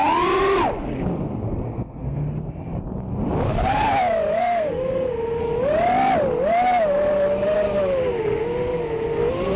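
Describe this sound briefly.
Racing quadcopter's four brushless motors (Racerstar BR2205 2600KV) and props whining, the pitch rising and falling with the throttle, picked up raw by the onboard Runcam 3 camera's microphone.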